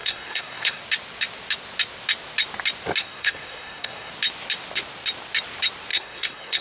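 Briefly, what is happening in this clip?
A steel fire striker struck down against a hand-held piece of flint to throw sparks into chaga tinder.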